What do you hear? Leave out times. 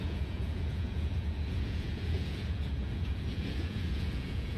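Cars of a CSX mixed-freight (manifest) train rolling past.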